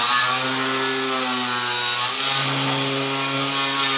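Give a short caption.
A small corded electric power tool, held against a metal ammo box, runs with a steady motor whine while it grinds or sands the box. Its pitch sags and recovers several times as the tool is pressed harder and eased off.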